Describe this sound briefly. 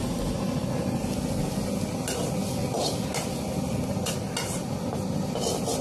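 A perforated steel ladle stirring and scraping roasted grated coconut in a steel bowl.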